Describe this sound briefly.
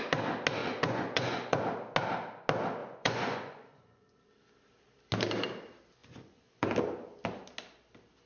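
Wooden mallet striking a glued sliding-dovetail joint in wood to drive it home.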